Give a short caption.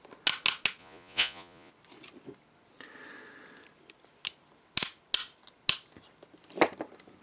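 Antique French aluminium handcuff worked by hand.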